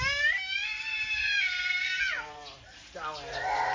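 A toddler's long, high-pitched vocal sound, rising and then held for about two seconds before falling away, with a shorter call near the end, over water running from a garden hose onto her muddy feet.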